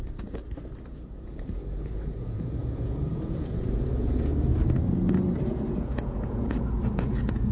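Mini Cooper S (F56) turbocharged 2.0-litre four-cylinder engine with an aFe Magnum FORCE Stage-2 cold air intake, accelerating in sport mode. The engine note climbs and grows louder over the first few seconds, then holds.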